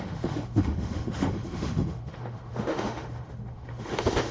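Irregular rustling and knocking of a cardboard LEGO set box being picked up and handled, with a louder scrape about four seconds in, over a steady low hum.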